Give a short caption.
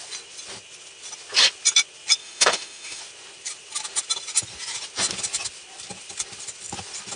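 Irregular clicks and knocks of steel parts and hand tools being handled and set down on a wooden workbench while the spot welder's square steel arms are fitted into their wooden frame.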